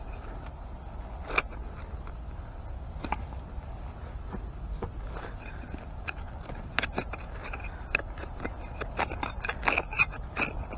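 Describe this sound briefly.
Scraping, crunching and clicking, typical of dry soil being handled and dug.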